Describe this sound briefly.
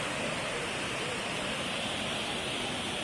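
Steady, loud rush of a waterfall, water cascading over rock steps and through rapids.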